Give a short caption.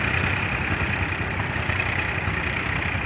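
Eicher 557 tractor's diesel engine running steadily, with a fine regular clatter.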